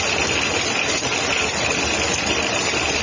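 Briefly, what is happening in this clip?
Electric bicycle's 850 W e-rickshaw hub motor running with no load, driving the chain and spinning the raised rear wheel, a steady high whine.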